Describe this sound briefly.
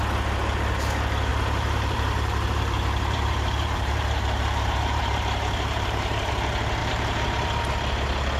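Caterpillar 3406E inline-six diesel in a Peterbilt 379 idling steadily, a deep, even rumble.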